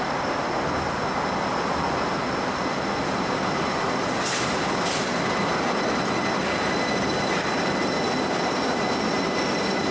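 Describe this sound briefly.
Linimo maglev train running into the station and slowing to a stop: a rushing running noise that grows gradually louder, with steady high-pitched whines on top.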